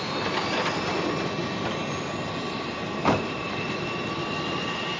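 Boeing 727 airliner's jet engines whining, with high tones slowly rising in pitch over a steady rushing noise. A single sharp thud comes about three seconds in.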